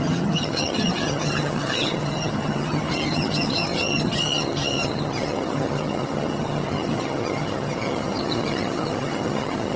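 A bird calling in two quick runs of nasal, repeated notes, the second run about three seconds in and the strongest, with a few faint notes later. Low thumps sound near the start over steady background noise.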